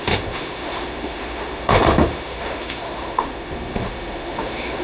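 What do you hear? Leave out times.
Knife knocking on a cutting board during kitchen prep of garlic and pork.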